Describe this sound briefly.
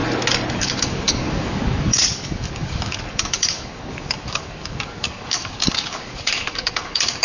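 Scattered light metallic clicks and taps as a compression tester's brass hose fitting is handled and screwed by hand into the spark plug hole of a Honda CB250's cylinder head.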